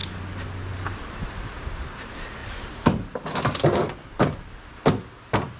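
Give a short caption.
A magnet on a stick knocking against scrap steel on a steel ute tray.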